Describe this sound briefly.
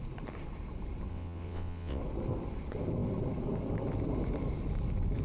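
Street ambience in the rain.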